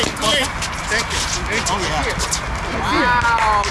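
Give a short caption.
Basketball dribbled and bouncing on an outdoor hard court, sharp ball impacts scattered throughout, with players' voices calling out in the background.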